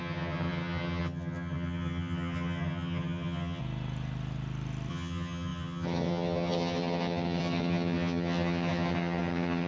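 Bad Boy Elite zero-turn mower engine running steadily as the mower drives along, growing louder as it comes closer. Its note shifts abruptly about five and a half seconds in, to a higher pitch.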